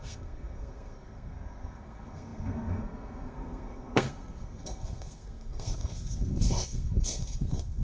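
Wooden sleeper offcuts handled against the sleeper, with one sharp wood knock about four seconds in, then irregular crunching steps on gravel over the last few seconds, over a steady low rumble.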